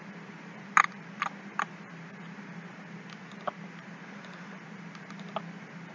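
Scattered clicks of a computer mouse and keyboard, about six in all with three in quick succession about half a second in, over a faint steady low hum.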